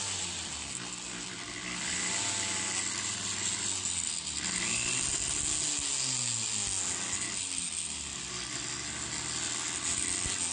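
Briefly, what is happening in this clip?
Flex shaft rotary tool spinning a felt buffing wheel charged with Zam polishing compound against a ring.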